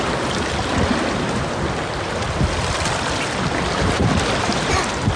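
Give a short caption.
Steady rush of Columbia River water washing along a rocky bank, with a few faint knocks.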